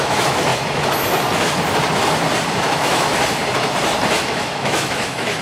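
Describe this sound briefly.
Freight train wagons passing at speed over rail joints: a rapid, continuous clickety-clack of wheels on the joints.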